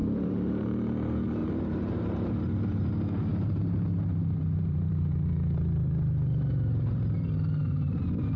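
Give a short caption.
Royal Enfield 650 parallel-twin motorcycle engine running under way, heard from the rider's seat.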